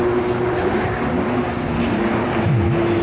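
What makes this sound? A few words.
engine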